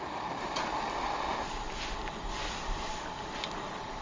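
Steady rushing noise from an outdoor gas ring burner heating a wok of water in which bok choy and wood ear mushrooms are blanching, with a few faint clicks.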